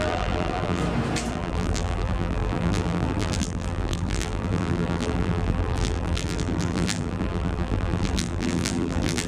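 Dayan Guhong V3 M magnetic 3x3 speedcube being turned fast during a solve: rapid, irregular plastic clicks and clacks as its layers snap round, over a steady low hum.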